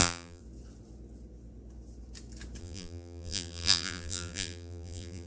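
An egg being cracked: a sharp tap of the shell against a hard edge just after the start, then a run of small crackles and clicks as the shell is pried apart over a glass bowl, the loudest click near four seconds in.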